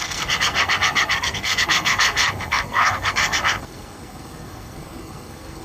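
Felt-tip marker scratching across coloring-book paper in quick back-and-forth strokes, faint, stopping about three and a half seconds in.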